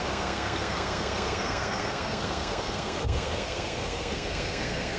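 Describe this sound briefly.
Steady rush of a shallow, rocky stream flowing under a small bridge, over a faint low hum.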